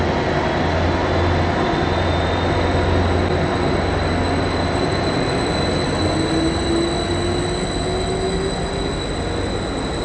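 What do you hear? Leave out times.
Greater Anglia Class 755 bi-mode train running close by, with engine and running noise and pitch lines rising slowly as it gathers speed.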